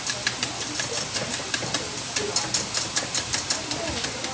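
Food sizzling in a hot pan: a steady hiss with many irregular sharp crackles and pops, over a faint steady low hum.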